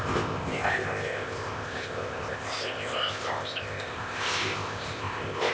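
Background chatter of people in a large exhibition hall over a steady low hum.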